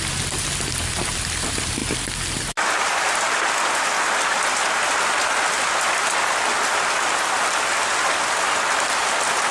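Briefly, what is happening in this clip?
Rain falling.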